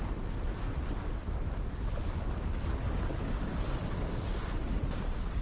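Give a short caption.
Strong wind buffeting a GoPro microphone, mixed with the steady rush of water under a windsurf board sailing through waves.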